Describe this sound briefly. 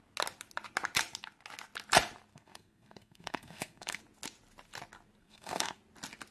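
Kinder Joy egg packaging being handled and opened: foil wrappers crinkling and tearing in irregular bursts, with sharp clicks of the plastic egg halves, lid and small plastic toy pieces in between.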